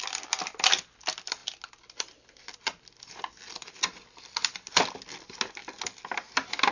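Thin clear plastic blister packaging being handled, crinkling and crackling in irregular sharp clicks.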